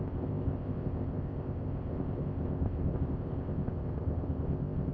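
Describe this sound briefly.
Steady wind buffeting the microphone on a moving motorcycle, a loud, even rumble with no distinct events.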